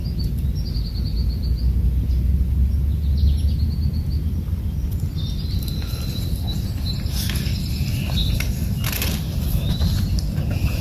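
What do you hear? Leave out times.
Outdoor ambience: birds chirping and warbling at intervals over a steady low rumble, with a few faint clicks and knocks.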